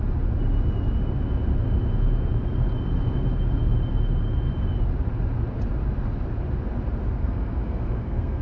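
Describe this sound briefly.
Steady low road and engine rumble of a car driving slowly through town streets, heard from inside the cabin.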